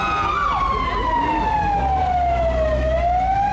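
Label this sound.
siren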